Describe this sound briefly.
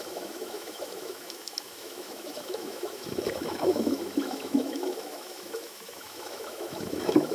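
Scuba divers' regulators venting exhaled air, heard underwater.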